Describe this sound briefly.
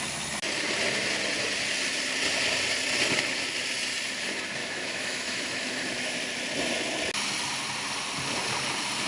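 Plastic shredder (granulator) running, a steady machine drone mixed with the noise of plastic being ground up. The sound changes abruptly several times.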